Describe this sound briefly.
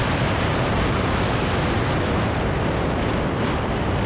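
Steady rush of wind and paramotor engine noise in flight, picked up on the camera's own microphone.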